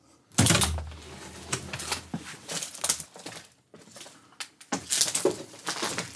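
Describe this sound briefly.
Footsteps crunching and cracking over broken panels, boards and rubble on the floor of a derelict railway carriage, irregular steps with debris shifting and snapping underfoot.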